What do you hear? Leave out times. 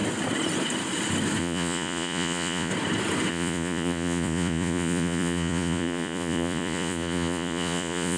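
Kubota DC-105X combine harvester running steadily at work, its diesel engine and threshing machinery droning as it cuts lodged rice.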